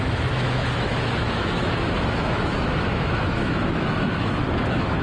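Ducati Monster 1200R's V-twin engine running at about 230 km/h, mostly buried under a steady rush of wind over the onboard microphone. Near the end the bike slows for a corner.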